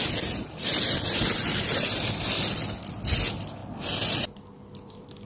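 Clear plastic bags and paper towel crinkling and rustling as they are handled and wrapped around the arms, in several bursts, stopping sharply about four seconds in.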